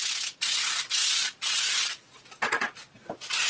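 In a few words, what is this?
hand sanding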